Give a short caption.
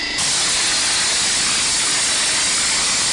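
Stucco hopper gun spraying a cement scratch coat.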